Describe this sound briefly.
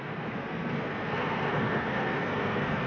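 Steady background noise in a large courtroom heard over the broadcast feed: an even hiss and rumble with a faint thin tone, swelling slightly, with no distinct events.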